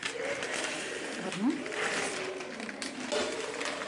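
Newspaper and a steel plate lid being taken off a pot of mutton biryani at the end of its dum cooking: paper rustling, then a single sharp knock about three seconds in.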